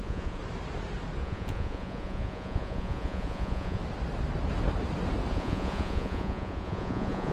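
Surf from big ocean waves at a rock jetty, a steady rushing wash, with wind rumbling on the microphone.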